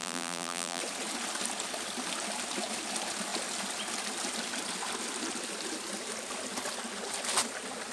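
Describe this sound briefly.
Shallow stream trickling steadily over stones.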